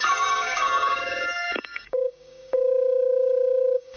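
A telephone bell rings for about a second and a half and stops. Then come two clicks with a brief tone between them, and a steady, loud telephone dial tone.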